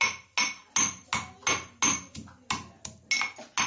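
Pestle pounding onion, garlic, ginger and whole spices in a metal mortar: a steady run of ringing metal-on-metal strikes, about three a second.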